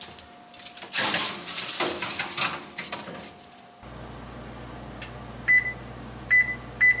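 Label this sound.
oven control panel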